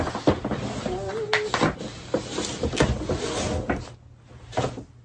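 Stiff paper shopping bag rustling and crinkling as a cardboard gift box is pulled out of it, with knocks of the box against the bag, then a couple of separate knocks near the end.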